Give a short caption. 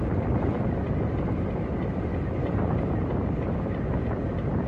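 Semi truck cruising at highway speed, heard from inside the cab: a loud, steady drone of engine and road noise, with a faint high whine running through it.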